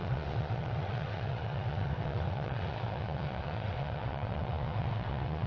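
Boeing 787 Dreamliner's Rolls-Royce Trent 1000 turbofan engines at takeoff power during the takeoff roll: loud, steady jet engine noise with a deep rumble underneath.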